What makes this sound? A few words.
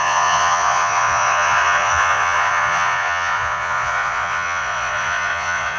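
model train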